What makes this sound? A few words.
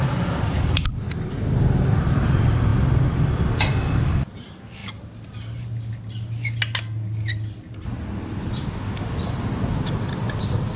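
vehicle engine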